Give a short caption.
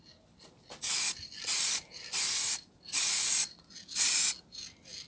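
Aerosol can of Motip wheel paint rattled briefly.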